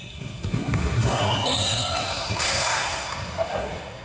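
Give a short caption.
Basketball dribbled and bouncing on a hardwood gym floor, with sneakers squeaking on the court and players' voices, all echoing in the large hall.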